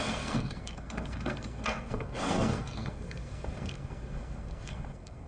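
Wooden desk drawer knocked and slid open, with small clicks and knocks of things handled inside, then slid shut about two and a half seconds in.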